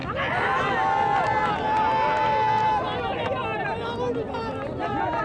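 One sharp knock of bat on cork ball right at the start, then several men shouting at once, one voice holding a long call for about two seconds.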